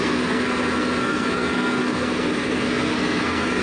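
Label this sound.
robot vacuum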